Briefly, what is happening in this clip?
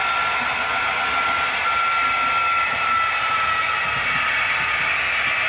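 H0-scale model freight train running on the layout: the small electric motor gives a steady high whine over the rolling noise of wheels on the rails.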